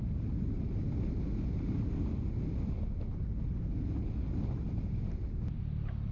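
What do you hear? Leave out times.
Yamaha motor scooter's engine running on the road.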